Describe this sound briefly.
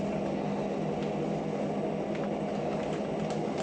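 A steady low mechanical hum throughout, like a fan or appliance running, with a few faint ticks and rustles as oak sawdust is poured from a plastic bag into a stainless-steel mesh cold smoke generator.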